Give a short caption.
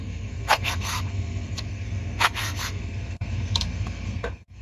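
Handling noise of a Traxxas Stampede RC truck being picked up and turned over on a wooden workbench: a scatter of light plastic clicks and knocks over a steady low hum.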